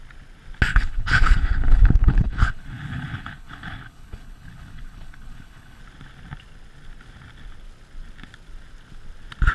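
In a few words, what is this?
wind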